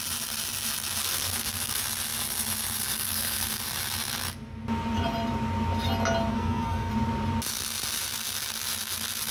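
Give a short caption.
MIG welder arc crackling and sizzling steadily as a bead is run, with spatter.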